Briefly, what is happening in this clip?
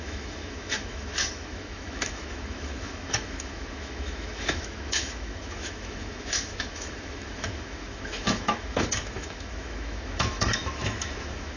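Steel tire irons clinking and knocking against a dirt bike wheel's rim as the tire bead is levered over it: scattered sharp metallic clicks over a steady low hum.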